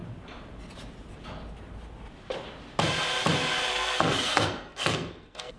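Makita cordless drill driving a screw to hang a wooden kennel door on its hinges, running steadily for about a second and a half midway. Quieter handling sounds come before it, and two short scraping noises follow near the end.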